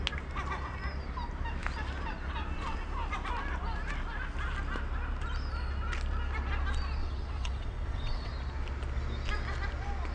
Novigrad, Croatia - and again, and so on, at dawn ...
the same circular path with bicycle, this year prolonged all the way to the fisherman boats harbour ... seagulls, waves, swimmers at dawn